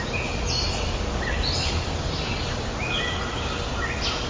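Outdoor ambience: a steady low rumble under short, high-pitched chirping animal calls, about two a second.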